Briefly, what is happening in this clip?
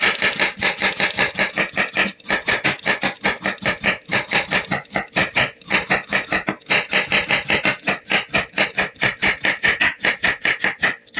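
Kitchen knife slicing bitter gourd thinly on a plastic cutting board.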